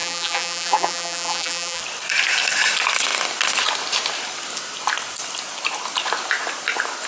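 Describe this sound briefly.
A young puppy eating wet canned dog food from a stainless steel bowl.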